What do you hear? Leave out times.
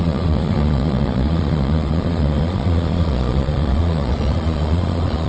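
Gas pump dispensing gasoline through the hose and nozzle into a truck's fuel tank: a steady, low rushing noise of fuel flow.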